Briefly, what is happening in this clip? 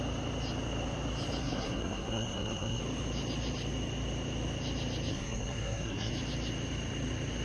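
Crickets chirping in the night.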